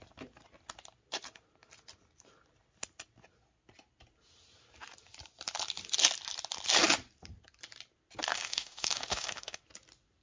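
Trading cards handled with scattered light clicks, then a plastic trading-card pack wrapper torn open with two loud crinkling tears, about five and eight seconds in.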